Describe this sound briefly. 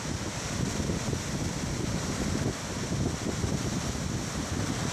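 Storm waves breaking and washing onto a lakeshore beach, a loud continuous surging rush, with strong wind buffeting the microphone.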